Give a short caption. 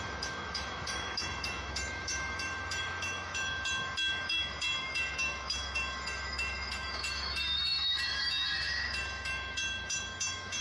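Railroad crossing bell ringing in a fast, even rhythm while a Metra bilevel commuter train passes over the crossing.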